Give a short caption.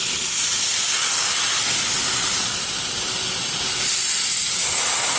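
Compressed test air at about 150 psi hissing out of a car's A/C system through the gauge manifold and hose as a valve is opened, bleeding off the leak-test pressure. The hiss starts suddenly and holds steady.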